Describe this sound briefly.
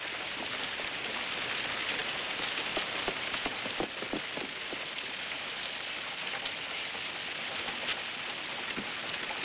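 Steady rushing, crackling water noise.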